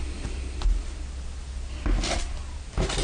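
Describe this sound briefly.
Hands handling the contents of a cardboard box.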